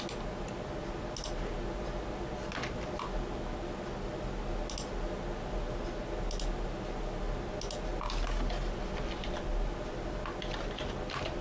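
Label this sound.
computer mouse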